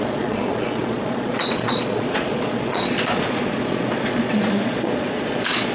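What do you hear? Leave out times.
Ultrasound scanner's control panel.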